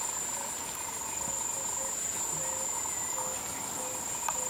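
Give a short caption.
Steady, high-pitched, unbroken chirring of insects, with fainter lower pulsed trills coming and going beneath it and a couple of brief clicks.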